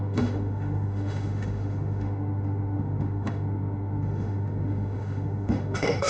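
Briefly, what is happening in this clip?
Glass bowls and a metal spoon clinking and knocking on a wooden tabletop in a few scattered strikes.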